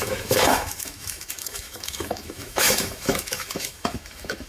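Handling noise as a heat gun and its rubber power cord are moved about: irregular rustles and knocks, the loudest about half a second in and again near three seconds in.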